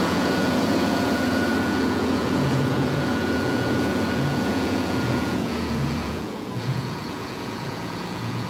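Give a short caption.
Peterbilt 330 dump truck's diesel engine running steadily.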